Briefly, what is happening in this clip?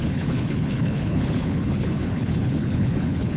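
Intermodal freight train's loaded well cars and flatcars rolling past close by: a steady, loud rumble of wheels on rail with clickety-clack over the rail joints.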